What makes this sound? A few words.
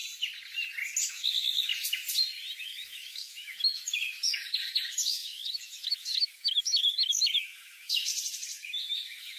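bird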